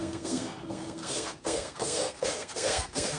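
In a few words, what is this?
paintbrush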